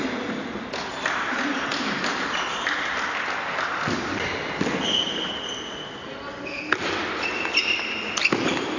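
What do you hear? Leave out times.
Table tennis rallies in a large hall: the plastic ball clicks off bats and table again and again, over a steady background of voices and play from nearby tables.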